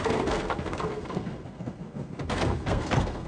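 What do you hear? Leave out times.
A fight crashing through wooden panelling: repeated hard impacts, with wood cracking and splintering and some glass breaking.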